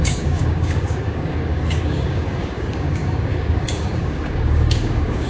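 Eating sounds: people eating rice and curry with their fingers, with chewing and a few short, sharp clicks spaced a second or two apart. A low steady hum runs underneath.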